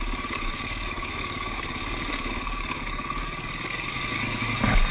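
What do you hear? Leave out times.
KTM dirt bike engine running steadily while being ridden over rough ground, with a few sharp knocks and some clatter from the bike over bumps.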